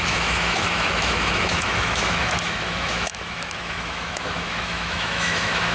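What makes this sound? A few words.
tractor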